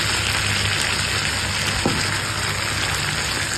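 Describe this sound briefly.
Beef, onions, carrots and peppers sizzling steadily as they fry in a pan.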